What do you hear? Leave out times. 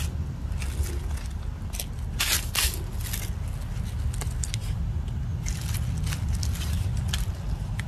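Dry leaf litter and pine needles crackling and rustling as a hand rummages through them and pulls black trumpet mushrooms from the forest floor. The snaps come at irregular intervals.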